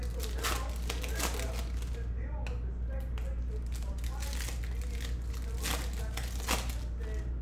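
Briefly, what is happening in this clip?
Foil wrappers of Bowman University Chrome basketball card packs crinkling as they are torn open and handled, with cards slid out and flipped through.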